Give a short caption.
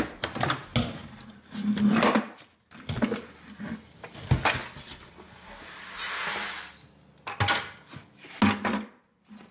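A plastic bucket being handled, with a series of knocks and clunks as its lid is taken off.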